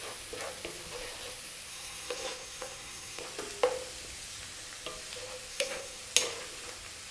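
Chopped onion, celery, garlic and olives frying in oil in a frying pan with a steady sizzle, stirred with a wooden spatula that scrapes the pan and knocks against it a few times.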